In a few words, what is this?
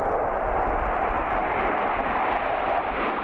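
jet aircraft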